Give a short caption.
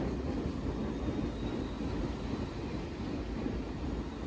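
An R46 subway train runs through a station without stopping.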